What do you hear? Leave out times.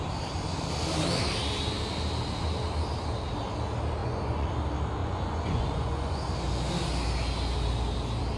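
Small Syma toy quadcopter in flight, its motors and propellers whining with a pitch that rises and falls as the throttle changes.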